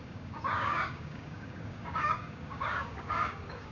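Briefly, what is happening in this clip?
Chickens clucking.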